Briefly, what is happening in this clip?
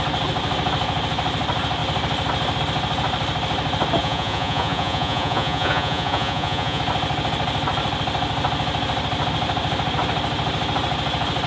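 Band sawmill running steadily: an even mechanical drone with a constant high whine, its loudness unchanging throughout.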